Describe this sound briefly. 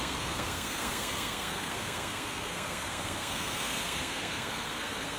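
Heavy rain falling steadily, a dense even hiss.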